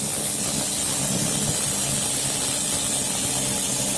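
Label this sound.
power drill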